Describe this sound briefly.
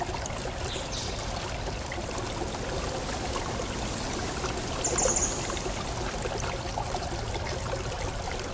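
Steady running-water sound, an even rushing like a stream or a running tap.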